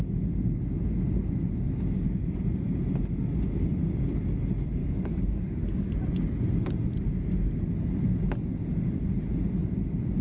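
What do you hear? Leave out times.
Steady low cabin roar of a Boeing 737-800 in flight, the noise of its CFM56-7B turbofans and the airflow heard from inside the cabin, with a few faint ticks scattered through it.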